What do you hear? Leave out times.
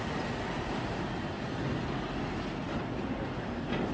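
Freight train of tank wagons rolling past at close range, steel wheels rumbling and clattering on the rails.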